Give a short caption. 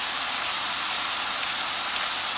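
Sliced mushrooms sizzling steadily in a frying pan in butter and coconut oil.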